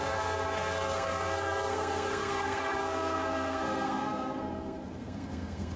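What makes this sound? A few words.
freight train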